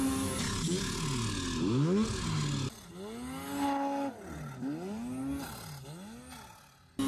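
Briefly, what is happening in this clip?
Snowmobile engines revving hard and easing off again and again, the pitch climbing and dropping in quick repeated swells, as sleds are ridden through snow.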